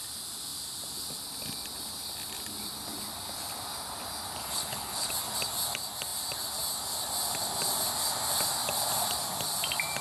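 Crickets chirring steadily at a high pitch, pulsing more strongly from about halfway, over a constant hiss. Scattered faint ticks come as the hot tip of a wood-burning tool melts into the plastic kayak hull.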